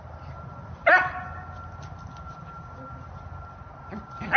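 A small dog barking twice, single short barks about three and a half seconds apart.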